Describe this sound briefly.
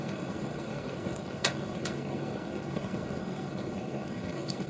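Steady low background noise.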